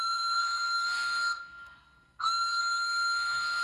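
Single-note whistle blown in two long blasts, each about a second and a half, the second starting about two and a half seconds in; each blast scoops up slightly as it starts and dips as it stops.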